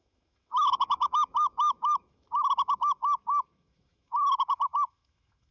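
Zebra dove calling in three bouts of rapid, evenly repeated cooing notes. Near the end a deeper, slower series of evenly spaced hoots begins.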